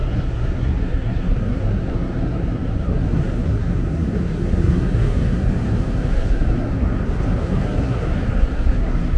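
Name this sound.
ocean waves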